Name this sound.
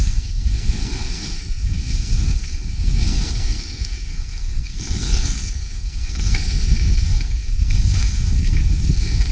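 skiing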